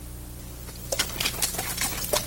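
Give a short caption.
A low steady hum.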